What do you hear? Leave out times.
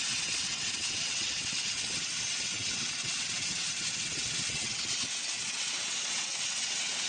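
Steady loud hiss of a glassworking burner's gas-oxygen flame on a glass lathe heating a borosilicate glass tube.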